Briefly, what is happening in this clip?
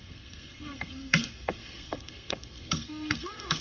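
Hands mixing a soft flour-and-milk dough in a metal bowl: scattered soft clicks and taps.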